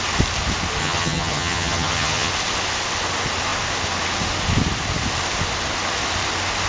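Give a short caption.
Steady rush of a small artificial waterfall pouring into a pool, with a polar bear splashing in the falling water.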